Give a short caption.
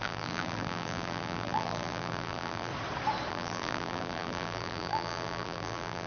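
Outdoor forest ambience.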